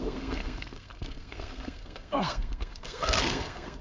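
Mountain bike rolling fast over rough trail and a wooden skinny: tyre noise and frame and drivetrain rattle, with a short falling vocal cry about two and a half seconds in and a loud hissing burst just after three seconds.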